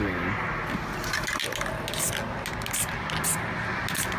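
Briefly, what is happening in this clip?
Aerosol spray paint cans hissing in bursts, with many sharp clicks and crackles throughout.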